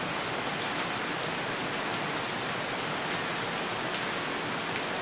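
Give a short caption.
Steady rain falling, an even hiss with a few sharper single-drop ticks here and there.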